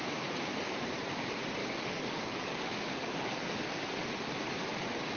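A shallow river rushing steadily over rocks in rapids, the water running with a strong current.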